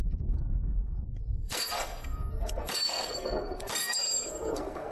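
Three 9mm pistol shots about a second apart, the first about 1.5 seconds in, each followed by the ringing clang of a steel plate target being hit.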